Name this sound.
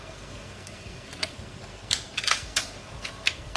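air rifle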